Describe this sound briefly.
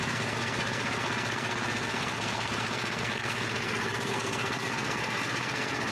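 The Frontier OS23 sawmill's 10 hp Briggs & Stratton engine runs steadily as the band blade saws through a black cherry log.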